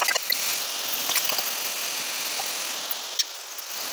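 Chopped onions, tomatoes, chillies and cashews frying in oil in a kadai, a faint steady sizzle, with a few quick clinks of the spatula against the pan at the start and one sharp clink about three and a half seconds in.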